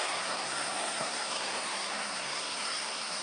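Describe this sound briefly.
A road train's diesel engine runs as it drives through floodwater over the road.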